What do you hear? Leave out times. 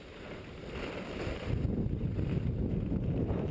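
Wind rushing and buffeting over a skier's action-camera microphone during a downhill run, surging and easing off several times, with the hiss of skis sliding and scraping over firm snow.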